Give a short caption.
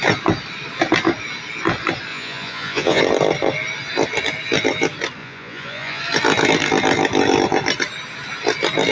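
Corded electric hammer drill boring into concrete, its bit rattling and chattering in uneven bursts of hammering.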